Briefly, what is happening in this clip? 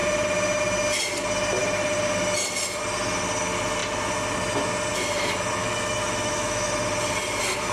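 Meat band saw running with a steady, high whine, its blade cutting chunks of meat into cubes.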